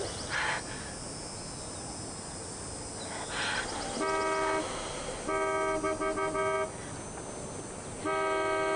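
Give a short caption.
Car horn honking in repeated blasts.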